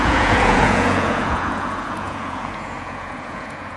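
A car passing on the road: a steady rush of tyre and engine noise that is loudest about a second in and then fades away.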